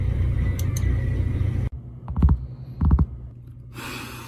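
Two sharp mouse clicks over a steady low hum. After an abrupt cut, fingers drum on a desk in two quick rolls of about three taps each, and a short hiss follows near the end.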